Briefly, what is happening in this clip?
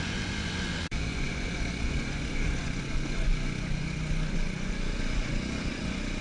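Motorcycle engine of a TVS Apache 200 4V running while the bike is ridden, heard from the rider's position with wind and road noise.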